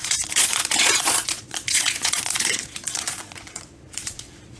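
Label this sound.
foil wrapper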